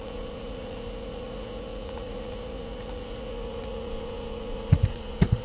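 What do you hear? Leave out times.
Steady electrical hum with bursts of computer keyboard typing, quick runs of short clicks, several times.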